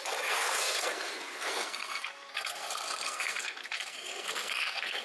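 HoBao Hyper 7 1/8-scale brushless RC buggy bouncing across dirt track humps: gritty tyre scrabble with repeated sharp clattering knocks.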